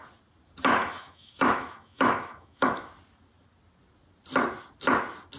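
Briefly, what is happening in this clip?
Chef's knife slicing garlic cloves on a wooden cutting board.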